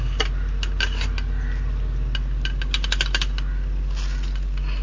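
Metal clicks and clinks from the damper rod shifting inside a motorcycle front fork's chrome steel tube as it is fitted: scattered single ticks, then a quick run of about half a dozen near the middle.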